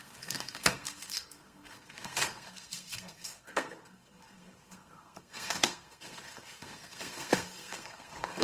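A soft paper dust sleeve rustling and crinkling as it is pulled up and off a new iMac's screen, in several short separate swishes.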